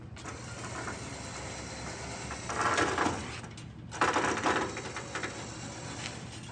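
A vehicle engine idling steadily, with two short, louder rushes of noise about two and a half and four and a half seconds in.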